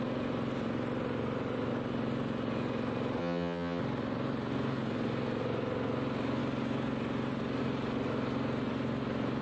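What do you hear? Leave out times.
BCS 740 two-wheel tractor's Honda GX390 single-cylinder engine running steadily, driving a flail mower through grass.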